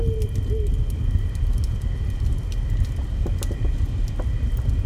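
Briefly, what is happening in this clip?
Dark ambient forest soundscape.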